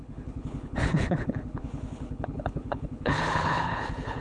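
Sanya X50 110cc motorcycle engine running at low speed over a dirt track, a low, evenly pulsing rumble. A few light clicks come about halfway through, and a louder stretch of engine and rushing noise lasts under a second just past three seconds in.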